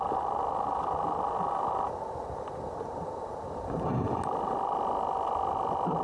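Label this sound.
hum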